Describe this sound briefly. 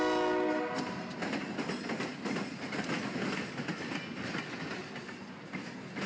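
Diesel freight train passing at close range, its multi-note air horn sounding for the grade crossing.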